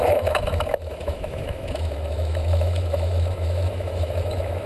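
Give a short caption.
Mountain bike rattling as it rolls over a concrete path, heard through a seatpost-mounted camera.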